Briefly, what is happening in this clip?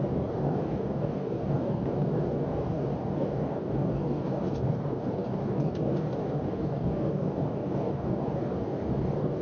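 Steady airplane cabin noise in flight, an even hum of engines and airflow, with a few faint clicks scattered through it.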